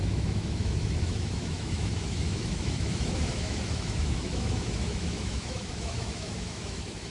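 An approaching summer thunderstorm: a steady low rumble with a hiss of wind and rain over it.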